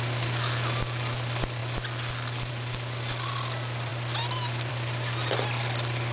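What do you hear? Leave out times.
Steady low electrical hum and a constant high-pitched whine from the recording equipment.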